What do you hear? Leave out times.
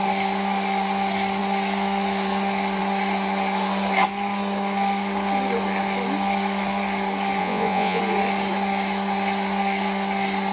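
Immersion (stick) blender motor running in a tall plastic beaker, emulsifying eggs and oil into homemade mayonnaise.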